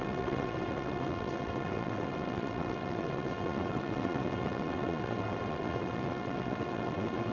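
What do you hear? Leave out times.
Parrot Disco fixed-wing drone's electric motor and rear propeller running flat out, a steady high-pitched whine held at one pitch, over the rush of strong wind across the airframe at high speed.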